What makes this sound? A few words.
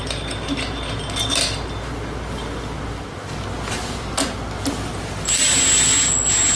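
power tool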